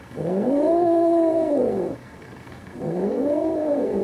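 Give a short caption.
Siamese cats mating, with a run of long, drawn-out yowls.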